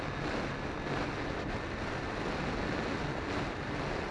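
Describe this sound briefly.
Wind rushing over the onboard camera's microphone on a small electric RC foam plane in flight, with a faint steady whine from its electric motor underneath.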